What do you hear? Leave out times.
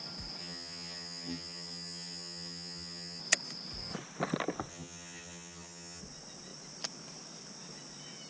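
Steady high-pitched chorus of insects.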